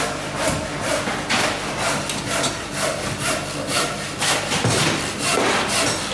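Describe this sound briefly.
Handsaw cutting timber in regular back-and-forth strokes.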